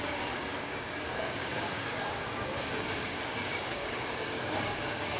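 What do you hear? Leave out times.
Czech Railways Class 380 electric locomotive and its passenger coaches passing through a station.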